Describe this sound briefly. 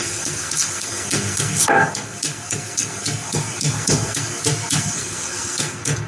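Stone batta pounding raw mango pieces, onion, chilli and mint on a ridged stone sil grinding slab.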